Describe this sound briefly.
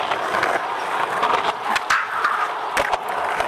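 Skateboard wheels rolling over concrete, with many sharp clacks from the board.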